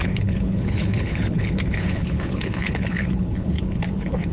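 Biting into and chewing a fried chicken sandwich, with small crunching clicks over a steady low hum.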